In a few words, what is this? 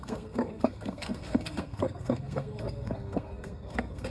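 spoon on plate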